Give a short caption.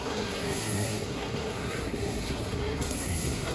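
Double-stack intermodal freight cars rolling past: a steady rumble and clatter of steel wheels on the rails.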